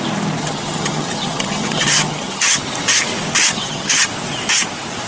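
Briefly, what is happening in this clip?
Hand-turned 3D-printed Bubbloid122 twisty puzzle: plastic pieces rub and slide as the layers are turned.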